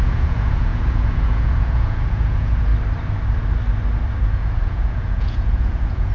all the mornings of the ... - aug 23 2013 friday 08:22